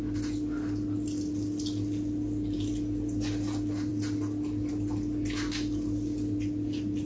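Close-up eating: chewing and crunching fried chicken, a scatter of short crisp clicks and wet mouth sounds, over a steady low hum.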